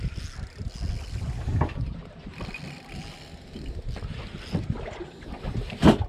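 Wind buffeting the microphone over the low, uneven rumble of a small boat at sea, with scattered knocks and one sharp knock near the end.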